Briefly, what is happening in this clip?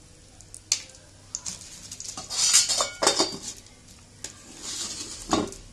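Steel spoon scraping and clinking on an iron tawa, stirring black myrobalans in ghee, in several short, separate bouts.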